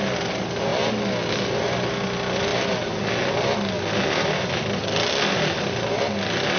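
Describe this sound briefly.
Several vintage racing motorcycle engines running at once, their throttles blipped over and over so that many engine notes rise and fall across one another.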